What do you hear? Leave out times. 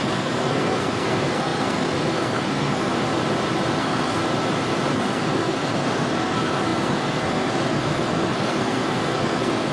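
Steady whirring hiss of a fan or air handling, with a faint steady hum and no change throughout.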